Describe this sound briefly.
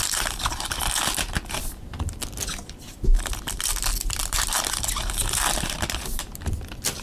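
Foil-wrapped trading card packs being torn open and their wrappers crinkled by hand, in short irregular bursts of tearing and crinkling.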